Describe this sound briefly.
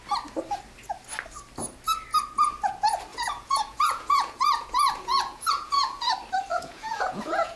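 Month-old Great Pyrenees–Anatolian Shepherd cross puppies whimpering and yipping. Many short high whines come in quick runs, mixed with a few longer cries that fall in pitch.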